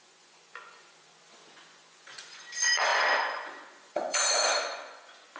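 Two loud metallic clanks about a second and a half apart, each ringing briefly as it fades, from steel press parts knocking against a cylinder liner in a Belarus 820 tractor engine block. A few lighter clicks of metal being handled come before and after.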